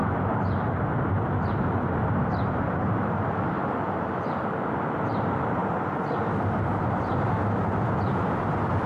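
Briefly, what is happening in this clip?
Steady roar of a distant airliner's jet engines on approach.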